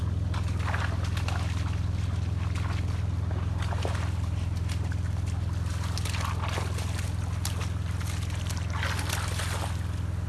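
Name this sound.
water splashing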